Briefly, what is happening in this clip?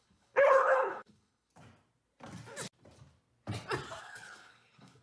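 Dog barking in short barks.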